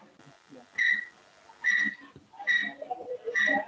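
Four faint, short, high chirps, evenly spaced a little under a second apart, heard over a video call.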